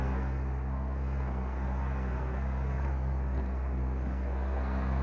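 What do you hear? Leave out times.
Small outboard motor pushing an inflatable boat along, running steadily at an even speed with water rushing past the hull.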